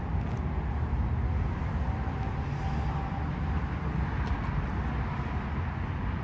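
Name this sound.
vehicle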